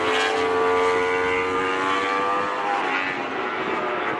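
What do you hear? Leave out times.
MotoGP race bike engines, including a Yamaha YZR-M1, running hard on track.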